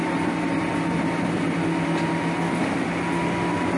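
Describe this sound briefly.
JR 205-series electric train's traction motors running loud under the floor of motor car MoHa 205-270, a whine of several tones slowly rising in pitch as the train picks up speed. Under it is the steady rumble of wheels on the rails.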